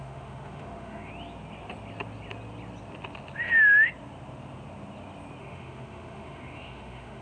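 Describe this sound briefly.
Small birds giving short, faint rising chirps.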